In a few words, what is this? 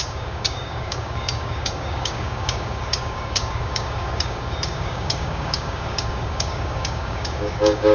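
diesel locomotive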